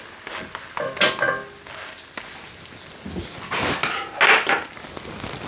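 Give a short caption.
A metal slotted spatula scraping and tapping against a cast iron pan as an egg crepe is rolled, over a faint sizzle of butter in the pan.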